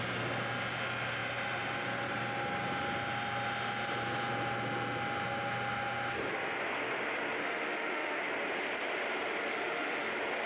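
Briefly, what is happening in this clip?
FPEC vacuum paddle blender running on test: a steady machinery drone from its drive motor and vacuum pump while the trough is held under vacuum.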